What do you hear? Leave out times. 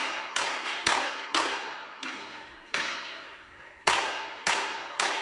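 Pneumatic hardwood flooring nailer firing as floorboards are nailed down.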